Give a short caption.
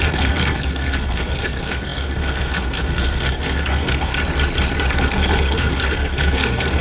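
Wooden gear train and ratchets of a Clayton Boyer celestial mechanical calendar running as its advance mechanism swings back, advancing the calendar one day. The sound is a steady stream of quick, light wooden clicks and ticks.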